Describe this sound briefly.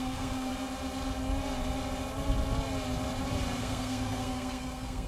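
Steady hum of an RC VTOL aircraft's electric motors and propellers while it hovers, holding one pitch throughout, with wind buffeting the microphone.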